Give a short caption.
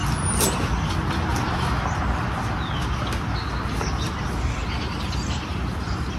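Outdoor background noise: a steady low rumble with a few faint, brief bird chirps.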